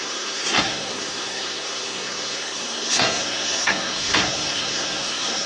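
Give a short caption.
BR Standard Class 5MT 4-6-0 steam locomotive 73082 moving slowly at close range, with a steady hiss of escaping steam that grows louder.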